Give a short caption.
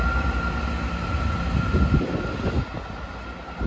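Chiltern Class 165 diesel multiple units running through a station: diesel engines rumbling with wheels on the rails.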